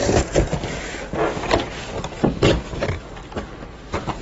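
Scattered light clicks and rustles of a cardboard shipping case being handled as its flaps are folded open, with blister-packed toy cars on cardboard shelves inside.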